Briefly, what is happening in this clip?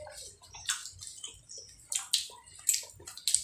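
Eating sounds: luchi being torn by hand and chewed, heard as scattered short soft clicks at irregular intervals.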